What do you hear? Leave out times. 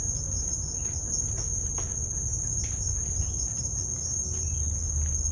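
Night chorus of crickets: a continuous high-pitched trill that holds steady throughout.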